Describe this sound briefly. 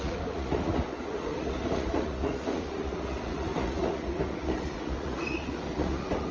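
New York City subway train on the Seventh Avenue line running along the platform, wheels clacking over rail joints.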